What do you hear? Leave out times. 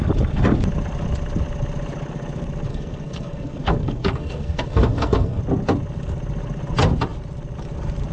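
Wind buffeting the microphone over water lapping against a small aluminium boat, with scattered knocks and rattles as a mud crab pot is hauled aboard by its rope and handled on deck.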